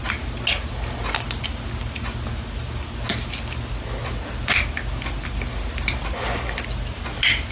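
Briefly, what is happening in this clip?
Fingers and fingernails picking at a metal staple on a package.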